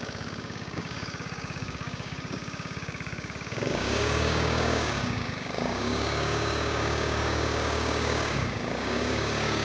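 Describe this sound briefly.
GY6 150cc scooter's single-cylinder four-stroke engine idling.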